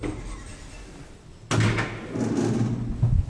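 Elevator door being worked: a sudden clatter about halfway through runs for a second or so over a low hum and ends in a knock just before the end.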